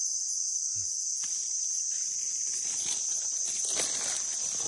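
Steady high-pitched drone of forest insects, with dry leaf litter crunching and crackling underfoot from about three seconds in.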